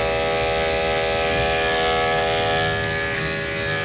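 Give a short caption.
Andis 5-speed corded electric dog clipper with a #10 blade running at a steady motor buzz while skimming fur on a small dog's face.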